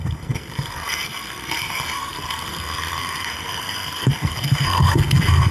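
Zipline trolley pulleys running along a steel cable, a steady whirring hiss with a faint level whine. A sharp click comes about four seconds in, and low rumbling buffets the microphone after it.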